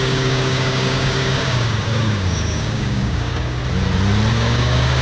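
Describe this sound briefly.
Daihatsu Feroza 4x4's engine revving repeatedly, its pitch rising and falling again and again as the vehicle works through deep mud.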